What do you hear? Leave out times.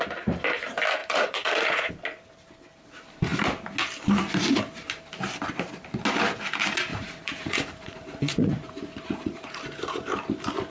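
Lemon beagles sniffing and panting as they nose a plastic bucket around in search of a treat, the bucket knocking and scraping in many irregular bumps.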